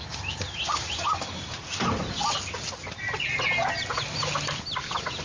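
Chickens clucking, with short high peeps mixed in, many separate calls throughout.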